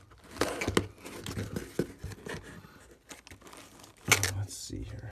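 Knife slitting the packing tape on a cardboard box: a series of short ripping strokes, with the cardboard rustling as the flaps are worked open. The loudest rip comes about four seconds in.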